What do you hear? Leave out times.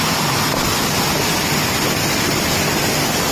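Steady rushing of a nearby waterfall, with scattered footsteps on the path.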